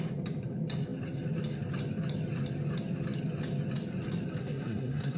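Steady low hum of a kitchen range-hood fan running, under a metal spoon stirring and scraping thickened béchamel sauce in an aluminium pot in a run of even strokes.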